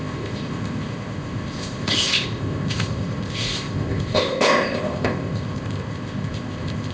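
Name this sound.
spatula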